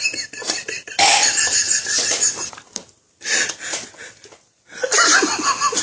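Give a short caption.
Fits of coughing mixed with laughter, in about five bursts separated by short silences.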